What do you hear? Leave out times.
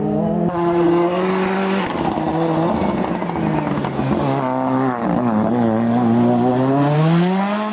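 Ford Escort WRC and RS Cosworth rally cars' turbocharged four-cylinder engines driven hard. The pitch climbs through each gear and drops back at the shifts.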